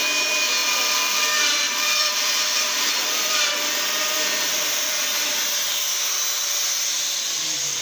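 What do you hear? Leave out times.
Metabo KFM 15-10 F metal edge bevelling machine running under load, its milling cutter chamfering the edge of a steel plate.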